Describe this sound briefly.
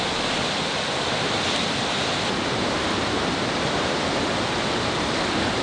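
Steady rushing of a fast-flowing river swollen and muddy after a storm.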